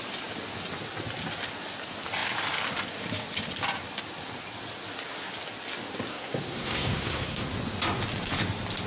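Meat sizzling on a wire grill over a wood campfire, with the fire crackling in scattered sharp pops.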